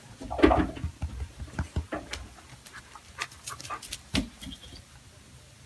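A dog moving about on straw: one short loud noise about half a second in, then scattered light scuffs and clicks.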